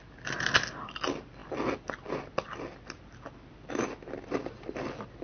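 A crisp being bitten and chewed close to the microphone: a series of sharp, irregular crunches, loudest about half a second in, thinning out as it is chewed down.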